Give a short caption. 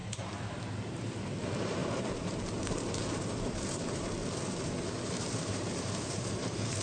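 Lobster half sizzling on a steel teppanyaki griddle under a steady low hum.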